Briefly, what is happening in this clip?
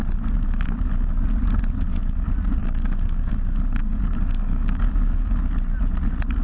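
Steady wind rumble on the microphone of a camera mounted on a road bicycle moving at speed, mixed with the road noise of the tyres rolling on asphalt.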